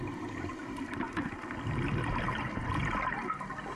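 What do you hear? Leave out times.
Scuba diver breathing through a regulator underwater.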